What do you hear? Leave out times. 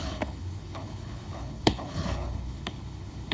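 A stylus tapping on an iPad's glass screen: about eight light, irregular taps, with faint brushing between a few of them.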